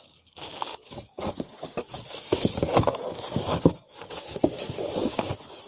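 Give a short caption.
Plastic wrapping crinkling and a cardboard box scraping and rustling as items are handled and pushed around inside it. It comes in irregular spells broken by a few short pauses.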